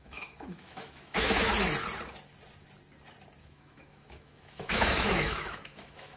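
Electric hand mixer with its beaters in cake batter, switched on in two short bursts of under a second each, about three and a half seconds apart; each time the motor's pitch falls as it winds down.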